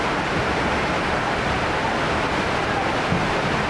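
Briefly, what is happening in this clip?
Heavy rain falling steadily, an even hiss.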